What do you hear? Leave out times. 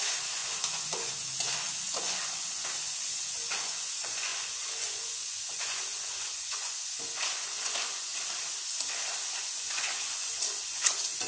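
Banana slices sizzling steadily in hot oil in a wok, with a spatula scraping and knocking against the pan at irregular moments as they are stirred.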